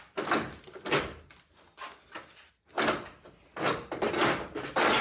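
Front bumper of a Jeep Wrangler JL scraping and knocking in a series of short jolts as it is tugged on. It is caught on something and will not slide off its mounts.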